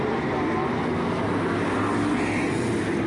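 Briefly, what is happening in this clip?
A field of dirt-track street stock race cars running together, their engines' pitch rising and falling as the cars accelerate and lift through the turns.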